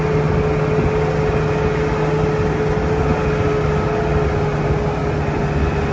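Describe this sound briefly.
Vehicle engine running steadily with road rumble, heard from on board while driving, a constant hum of unchanging pitch.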